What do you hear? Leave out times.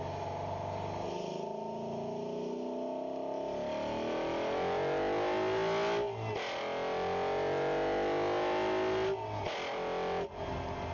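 Intake of a Steeda-tuned 2011 Ford Mustang GT's 5.0 Coyote V8, picked up under the hood beside the open cone air filter, during a full-throttle pull through the gears.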